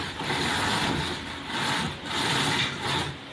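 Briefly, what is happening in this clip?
Zebra blind being lowered with its bead chain.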